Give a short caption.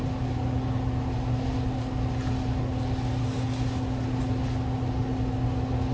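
Steady mechanical hum, like a fan or motor running, made of a low drone with a couple of fainter constant tones above it.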